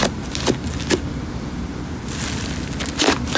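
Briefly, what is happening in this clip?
Hands kneading, poking and stretching a thick, fluffy brown clay slime, giving sticky crackles and sharp pops.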